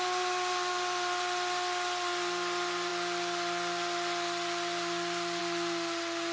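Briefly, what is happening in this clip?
Arcbt single-serve personal blender running on a thick avocado shake.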